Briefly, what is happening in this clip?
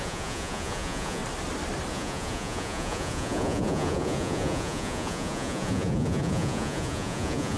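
Steady rain with rolling thunder.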